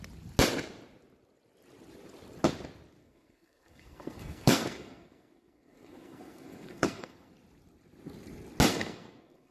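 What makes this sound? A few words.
fireworks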